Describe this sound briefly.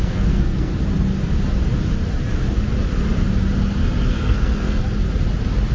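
Steady road traffic on a busy city street: a continuous low rumble of passing vehicle engines and tyres.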